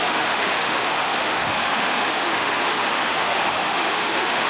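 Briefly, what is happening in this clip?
The Bigăr waterfall's water falling: a steady, even rush that does not change.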